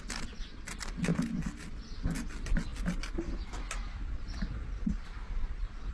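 Wet clicks and light taps of hands working raw chicken pieces over a metal bowl, coming thick and fast for about four seconds, then thinning out.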